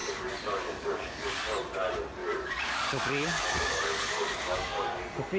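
Small two-stroke nitro engines of 1/8-scale RC buggies buzzing and revving as they race around the track, swelling louder about halfway through, with people talking in the background.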